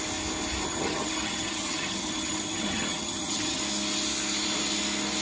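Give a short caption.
Electric pressure washer running steadily, its motor and pump humming under the hiss of the water jet spraying onto a carpet floor mat.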